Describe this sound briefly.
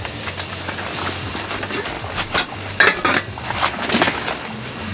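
Scattered light clinks and knocks of a metal cooking pot and lid being handled on a portable gas stove.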